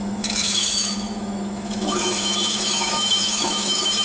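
Small steel rivets rattling and clinking as they are tipped into the top of a riveting machine's rivet-feed hopper, in two spells, over a steady low hum.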